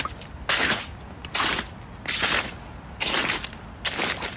Sound effects > Human sounds and actions
Ice-Swamp Walk
Foley of footsteps through ice water/sludge. Could double up as swamp walking audio.
Feet, Foot, footsteps, Rain, sludge, snow, steps, swamp, walk, walking, Wet, winter